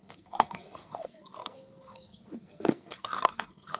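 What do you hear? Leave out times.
Close-up crunching and chewing of dry clay pieces: a dense run of irregular sharp crunches as mouthfuls are bitten and chewed.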